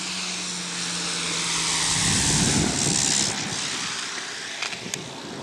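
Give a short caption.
Electric 35% Krill Extra 330SC RC plane landing: a faint steady hum from its motor and propeller at low throttle.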